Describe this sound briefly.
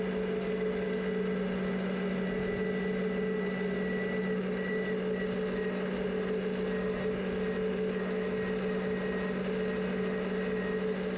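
John Deere 2038R compact tractor's three-cylinder diesel engine running steadily under load while pulling chain-harrow drags, a constant drone with a faint high whine that comes and goes.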